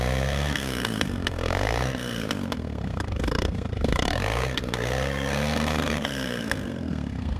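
Single-cylinder Karizma engine in a modified Hero Impulse, running through a cut-down makeshift free-flow exhaust, revved by hand several times, its pitch climbing and dropping back with each blip of the throttle.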